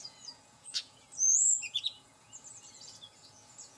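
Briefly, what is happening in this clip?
Tledekan gunung (hill blue flycatcher) singing in a cage.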